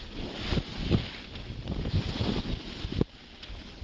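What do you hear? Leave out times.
Wind buffeting the microphone over the hiss of edges scraping through snow during a downhill run.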